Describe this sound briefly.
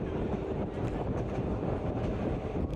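Passenger express train running, a steady rumble and rattle of the coaches.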